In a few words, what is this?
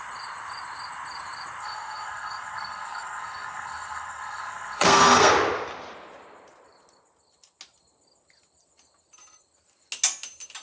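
revolver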